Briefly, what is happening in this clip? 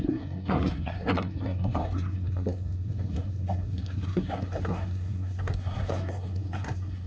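A boat's motor running steadily with a low, even hum, with scattered clicks and knocks over it.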